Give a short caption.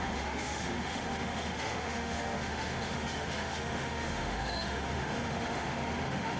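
Heavy diesel earthmoving machinery running loud and steady.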